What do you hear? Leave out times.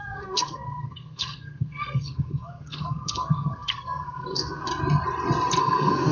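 Close-miked eating sounds: sharp lip smacks and chewing clicks as grilled fish and rice are eaten by hand.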